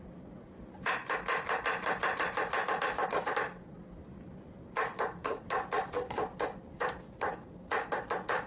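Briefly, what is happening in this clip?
Chef's knife chopping shallots and green chillies on a bamboo cutting board.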